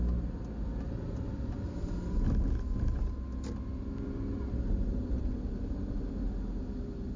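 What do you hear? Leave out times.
Steady engine and road noise from inside a car driving at low speed.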